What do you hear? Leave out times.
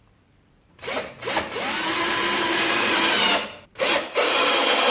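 Parkside PBSA 20-LI A1 cordless drill driving a screw into wood. A few clicks come first.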